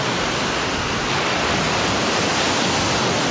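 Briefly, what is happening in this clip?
Ocean surf washing onto a sandy beach: a loud, steady rush of small breaking waves.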